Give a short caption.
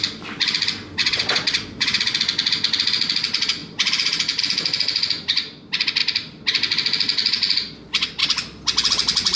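Caged bulbul chirping loudly in a rapid, almost unbroken chatter of short, high notes, with only brief pauses.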